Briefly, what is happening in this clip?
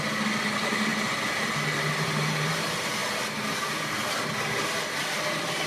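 Ryobi 18V cordless drill drilling into a teak block.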